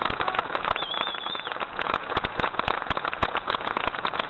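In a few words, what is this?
applause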